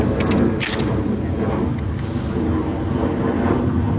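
A few short metallic clicks from handling a shotgun, the sharpest and loudest just under a second in, then only a low steady outdoor background as the gun is raised to the shoulder.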